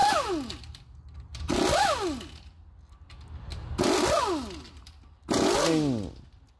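Four short bursts from a power tool, each starting suddenly with a hiss and a whine that falls quickly in pitch as it spins down.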